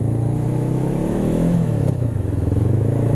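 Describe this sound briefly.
Honda CB500X parallel-twin engine pulling steadily uphill under wind rush.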